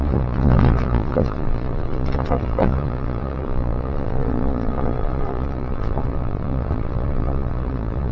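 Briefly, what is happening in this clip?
1987 Dodge Raider's engine running under load, heard from inside the cab while the truck plows snow, with a few sharp clunks and knocks.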